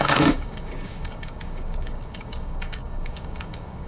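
A short, loud knock or rustle about a third of a second in, followed by a series of light, irregular clicks.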